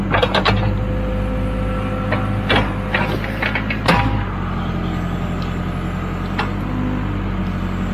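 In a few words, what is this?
diesel engine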